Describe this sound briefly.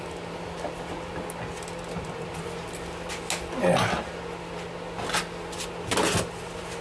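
Hammer striking a screwdriver set against a copper-wound motor stator clamped in a steel bench vise, to break out the copper windings.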